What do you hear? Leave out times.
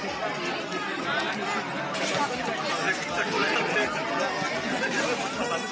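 Several men talking over one another in lively group chatter, no single voice standing out.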